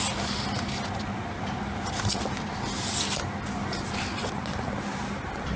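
Paper sheets rustling as they are handled and shifted, in two short rustles, with a couple of small clicks or taps. A faint steady low hum runs underneath.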